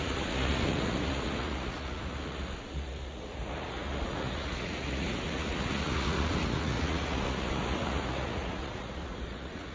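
Sea surf breaking and washing up on a beach, the wash swelling and easing every few seconds, with wind rumbling on the microphone.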